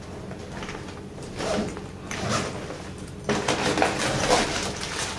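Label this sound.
backpack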